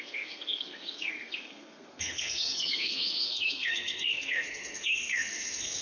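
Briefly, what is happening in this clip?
High-pitched bird chirps and calls in several bursts.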